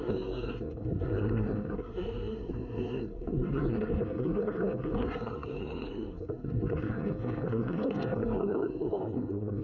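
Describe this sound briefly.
Scuba regulator breathing heard underwater.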